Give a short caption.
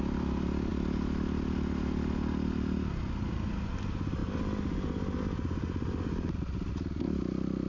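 2021 Honda CRF250R's single-cylinder four-stroke engine through a Yoshimura RS-9T titanium exhaust, running hard on a dirt trail.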